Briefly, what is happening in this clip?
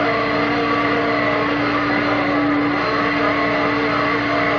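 Doosan excavator's diesel engine running steadily under load, driving a hydraulic auger that bores into frozen soil.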